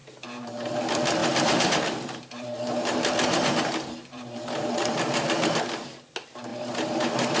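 Electric household sewing machine topstitching around the edge of a fabric bib, running in stretches of about two seconds with brief stops between them as the fabric is guided around the curve.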